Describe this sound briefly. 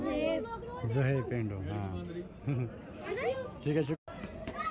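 Children's voices talking and calling out over each other.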